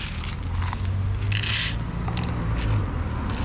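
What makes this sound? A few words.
cat food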